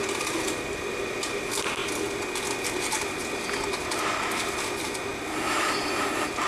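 Scattered dry rustles and crackles as a toad struggles to swallow a large, still-moving moth on bark-mulch bedding, the louder bursts about one and a half seconds in and near the end, over a faint steady hum.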